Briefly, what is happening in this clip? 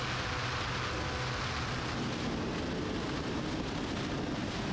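Onboard sound of a 750 Formula racing car at speed: the engine runs hard under a steady rush of wind over the open cockpit.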